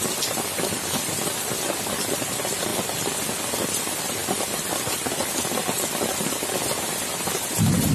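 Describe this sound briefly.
Heavy rain falling steadily on leaves, grass and standing water.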